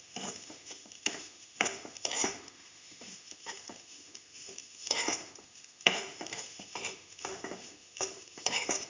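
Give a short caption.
A spatula stirring and scraping a dry, crumbly filling of soya chunks, cabbage and onion around a kadhai, in irregular strokes.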